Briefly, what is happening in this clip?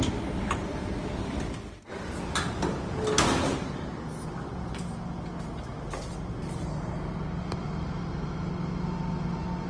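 SMRT C151 MRT train pulling out of an underground station.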